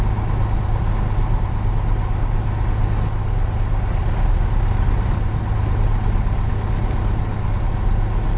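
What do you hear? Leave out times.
Cessna 172's piston engine idling steadily with the propeller turning, heard from inside the cabin as a constant low drone.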